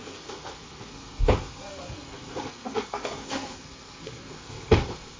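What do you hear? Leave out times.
Diced vegetables sizzling in a frying pan while being stirred with a spoon, with scattered knocks of utensils against the pan.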